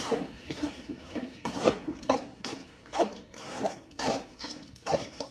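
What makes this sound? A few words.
ladle stirring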